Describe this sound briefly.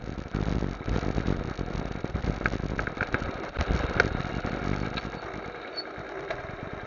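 Motorcycle engine running at low speed as the bike slows to a stop, heard through a camera on the bike with steady road and wind rumble.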